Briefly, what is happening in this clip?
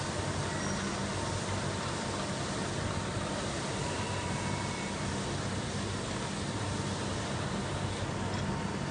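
Automated production machinery running on a factory floor: a steady mechanical hum and hiss with a few faint clicks.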